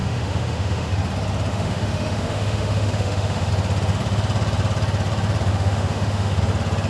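Lambretta scooter's single-cylinder, four-stroke, fuel-injected engine idling steadily with a low, even hum.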